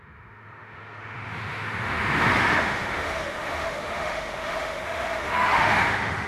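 An HST (InterCity 125: Class 43 diesel power cars with Mk3 coaches) passing at speed, with diesel engine note and wheel and rail noise building up. It peaks loud about two and a half seconds in as the leading power car passes, stays high while the coaches run by, and peaks again about six seconds in as the rear power car goes past, then starts to fade.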